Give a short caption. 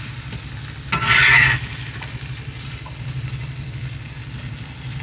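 Metal spatula scraping and turning frying shrimp in a shallow black pan over a faint sizzle of hot oil.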